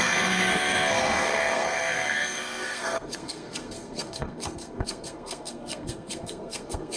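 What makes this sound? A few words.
clippers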